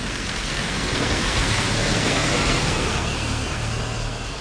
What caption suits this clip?
Sound effects > Vehicles
Bus engine sound